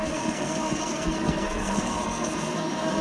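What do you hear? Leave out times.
Chinese mini lathe running, its motor and gearing giving a steady whine of several tones.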